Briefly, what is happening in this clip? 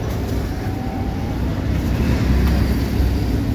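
Steady low rumble of street background noise.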